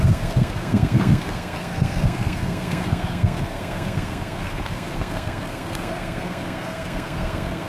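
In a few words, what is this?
wind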